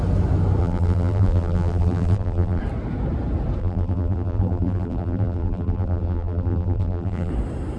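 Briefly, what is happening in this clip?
Steady road and engine noise inside the cabin of a moving car, a low rumble.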